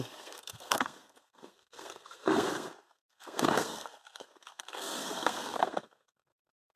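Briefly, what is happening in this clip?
Grass and leaves crackling and rustling close to the microphone in four or five bursts as plants are pushed aside.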